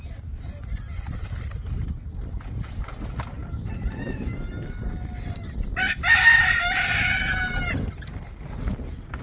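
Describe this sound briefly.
Rooster crowing.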